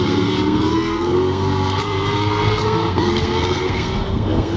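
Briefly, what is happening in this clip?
Several V8 racing saloons running through a corner and pulling away, their engine notes overlapping and slowly rising as they accelerate.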